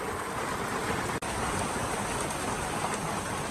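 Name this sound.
rain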